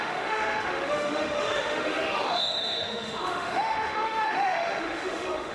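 Raised voices, coaches and spectators shouting to the wrestlers, echoing in a gym, with a brief high-pitched tone about two and a half seconds in.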